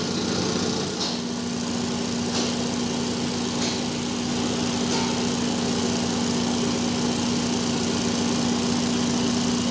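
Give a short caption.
A small engine running steadily throughout.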